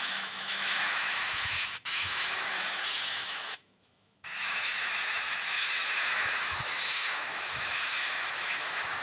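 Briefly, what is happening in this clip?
Airbrush spraying a blue base coat onto a small plastic model seat.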